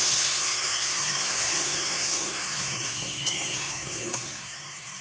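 Water poured into a hot kadai of fried eggs and potatoes in oily, cooked-down spice paste, sizzling and hissing as it hits the hot oil. The hiss is loudest at the start and dies down over several seconds, with a couple of light taps of the metal spoon against the pan.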